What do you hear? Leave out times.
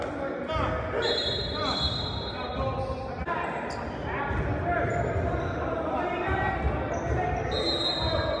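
Basketball game on a hardwood gym court: a ball bouncing, with players' voices, echoing in the large hall.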